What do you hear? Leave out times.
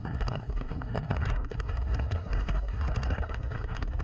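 Wind buffeting a microphone mounted on a hang glider during a towed takeoff run, mixed with the rumble and rattle of the glider's base-tube wheels rolling and bumping over grass.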